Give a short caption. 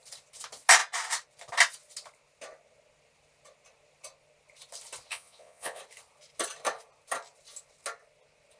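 Hand work on a steel drywall frame: scattered clicks, knocks and light metal rattles from galvanized metal profiles and hand tools being handled.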